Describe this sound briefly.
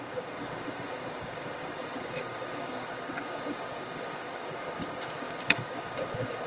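Scattered light clicks and taps from a small screwdriver and hands working on a laptop's screen panel and lid, over a steady background hum with faint tones.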